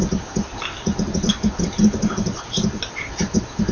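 Light, irregular clicks and handling noise of cardboard and plastic packaging pieces being fitted together by hand.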